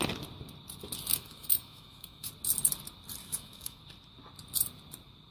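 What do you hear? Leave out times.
Fifty-pence coins clicking and clinking against one another in sharp, irregular clicks as a small stack is handled and sorted by hand.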